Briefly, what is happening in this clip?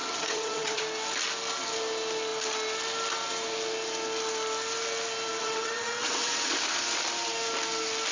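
Upright vacuum cleaner running over a shag rug.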